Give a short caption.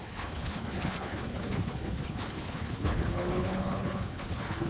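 Bison calling in several drawn-out, slightly arching bellows.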